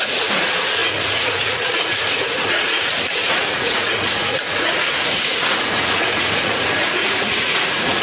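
Multihead weigher and vertical packing machine running on fried fish skin: a steady machine noise with frequent sharp clicks, and a low hum that sets in about half a second in.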